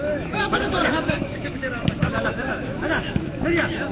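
Players and onlookers calling out on an open pitch, with one sharp thud about two seconds in: a football being kicked.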